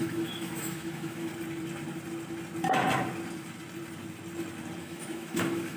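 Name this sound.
broom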